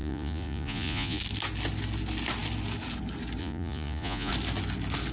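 Bubble wrap rustling and crinkling as it is pulled off a small glass oil bottle, with two sharp clicks about one and two seconds in.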